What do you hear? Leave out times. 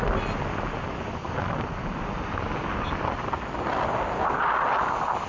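Strong, gusty sea wind buffeting the microphone over the wash of a choppy sea.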